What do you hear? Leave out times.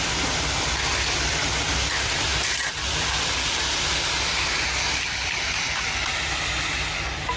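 Concrete mixer truck's diesel engine running with an even low pulse while wet concrete slides down the discharge chute in a steady rushing noise.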